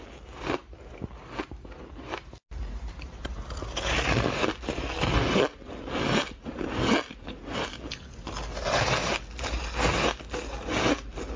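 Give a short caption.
Close-miked biting and crunching of fluffy, frosted ice: crisp irregular crunches with chewing in between.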